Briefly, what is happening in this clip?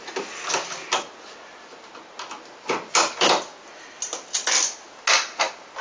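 Screwdriver clicking and scraping on the metal screws and mounting strap of a wall outlet.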